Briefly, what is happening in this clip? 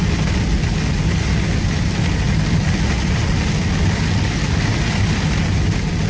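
Truck's diesel engine running steadily while driving on the highway, heard from inside the cab as a low, even drone with a steady hiss of road noise over it.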